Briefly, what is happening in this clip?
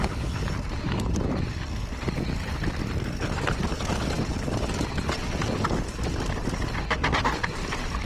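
Mountain bike rattling and clattering over a rocky, loose-gravel descent, with frequent short knocks from the wheels striking stones. Wind buffets the camera microphone, giving a constant low rumble under the rattling.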